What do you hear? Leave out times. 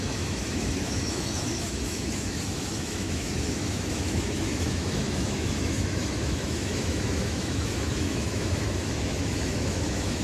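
Freight cars of a Florida East Coast Railway train rolling steadily past: steel wheels running on the rails with a dense, continuous clatter.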